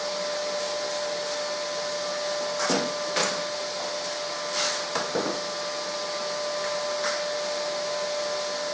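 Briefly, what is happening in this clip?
Pulse MIG brazing with silicon bronze wire on stainless steel plate.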